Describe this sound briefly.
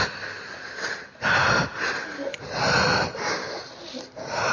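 A man weeping.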